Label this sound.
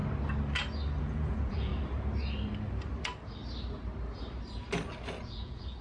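workshop ambience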